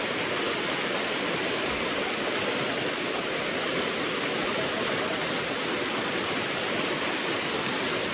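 Fast-flowing river rushing in turbulent white water: a steady, even rush of water noise.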